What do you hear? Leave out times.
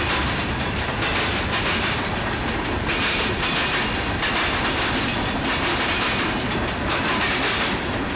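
Freight cars of a mixed manifest train rolling past: a steady loud rumble and rattle of steel wheels on rail, with a regular clickety-clack as the wheel sets cross rail joints.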